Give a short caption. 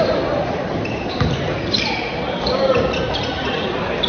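A basketball dribbled on a gym court floor, with repeated bounces over the voices of players and spectators in a large gym.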